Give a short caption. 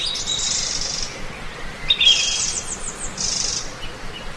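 Several birds singing together.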